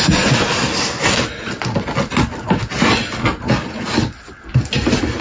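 Scissors slitting the packing tape along the seam of a cardboard box: a scratchy rasping as the blade runs through the tape, with several short knocks of the scissors and hands against the box.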